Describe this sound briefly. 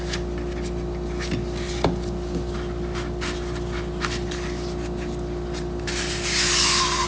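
A cardboard pencil box being handled and opened by hand: light taps and rustles.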